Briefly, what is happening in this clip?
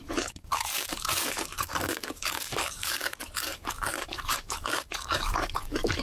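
Close-miked eating sounds: crunchy bites and wet chewing, broken by several abrupt cuts between clips.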